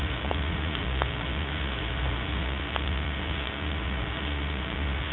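Steady electrical mains hum with background hiss on an old recording, with a few faint clicks.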